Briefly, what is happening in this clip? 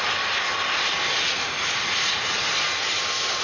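Airbus A319 airliner's jet engines on final approach to land: a steady whine over a broad rushing noise that grows slowly louder as the plane nears.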